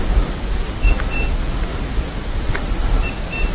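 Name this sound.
beeper collar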